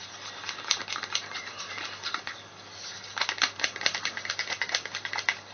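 Wooden stirring stick clicking and scraping against the inside of a small plastic cup while mixing a drop of blue pigment into silicone paint, with a quicker run of clicks in the second half.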